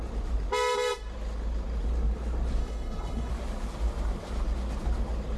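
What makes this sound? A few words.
car horn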